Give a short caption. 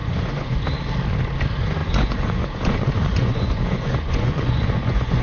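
Wind buffeting the microphone of a GoPro on a road bike climbing a steep road, a low rumble that rises and falls unevenly.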